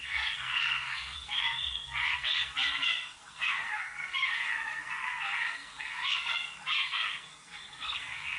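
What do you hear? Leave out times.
Animal calls, high and wavering in pitch, coming in irregular runs with short gaps.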